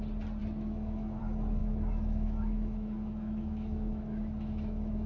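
Pikes Peak cog railway train running steadily, its diesel engine and drive giving a steady drone with one strong, even hum and a few faint clicks.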